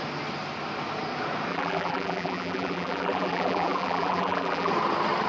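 Helicopter flying overhead, a steady rushing drone that grows louder over the last few seconds.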